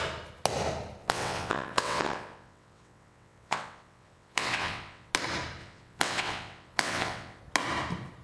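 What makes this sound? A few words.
hammer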